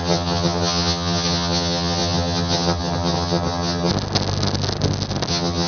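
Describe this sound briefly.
Motorcycle engine running under way, its pitch stepping up and down with the throttle, over steady wind and road noise.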